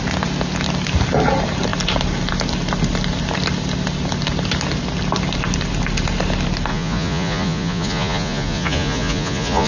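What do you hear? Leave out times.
Pork skin pellets frying in hot oil as they puff into rinds: a steady sizzle, dense with small crackles and pops.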